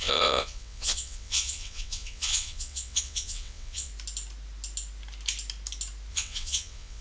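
Typing on a computer keyboard: irregular single keystrokes and short runs of clicks, about one or two a second.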